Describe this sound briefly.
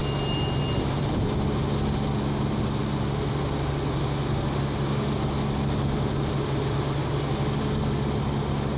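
Diesel engines of heavy-duty rotator wreckers running steadily while their booms and winches lift an overturned tractor-trailer upright.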